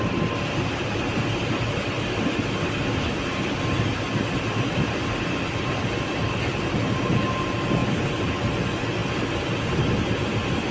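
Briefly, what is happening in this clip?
A boat's engine running with a steady rumble, mixed with wind buffeting the microphone.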